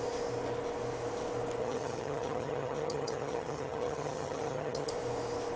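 Steady electrical background hum, with a lower hum pulsing about twice a second, and a few faint mouse clicks.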